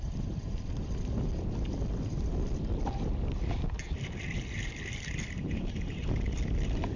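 Heavy wind buffeting the action camera's microphone, a steady low rumble, with a faint higher hiss for about a second and a half near the middle.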